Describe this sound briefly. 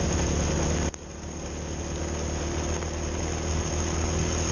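Honda automatic scooter's engine running under way, heard from the rider's seat with a steady hiss of wind and wet road underneath.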